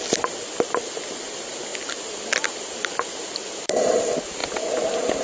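Underwater sound picked up through a camera's waterproof housing: scattered sharp clicks and ticks, then two short stretches of a muffled rushing noise about three and a half and four and a half seconds in.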